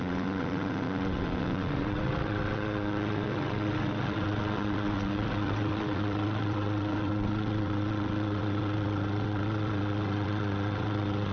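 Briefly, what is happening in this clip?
Petrol lawn mower engine running steadily.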